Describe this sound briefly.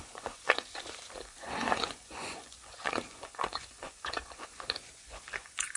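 Close-miked chewing of a Ferrero Rocher Easter egg's chocolate shell with hazelnut pieces: many small crisp crunches and mouth sounds.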